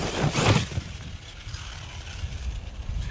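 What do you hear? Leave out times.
Electric 1/8-scale Arrma Kraton EXB RC truck running on gravel and dirt: motor and drivetrain whine with tyres scrabbling, rising and falling in surges as it accelerates and lands.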